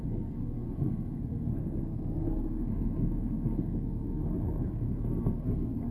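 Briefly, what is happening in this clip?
Motor of a small club tender boat running with a steady low rumble and faint hum.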